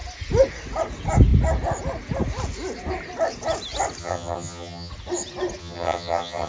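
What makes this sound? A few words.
dog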